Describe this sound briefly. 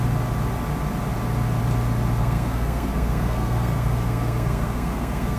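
Steady low background hum with an even hiss over it, and no distinct events.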